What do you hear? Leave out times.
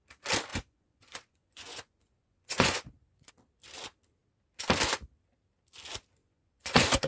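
Homemade LEGO semi-automatic rifle's plastic mechanism clacking as it is fired and cycles.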